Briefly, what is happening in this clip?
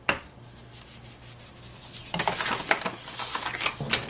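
Cardstock envelope being handled and rubbed on a craft mat: paper rustling and scratchy rubbing strokes, with scattered light taps and clicks.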